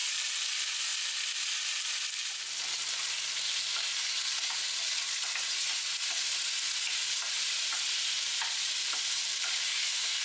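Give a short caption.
Ginger slices frying in hot sesame oil in a stainless steel saucepan, a sizzle with scattered crackles and pops.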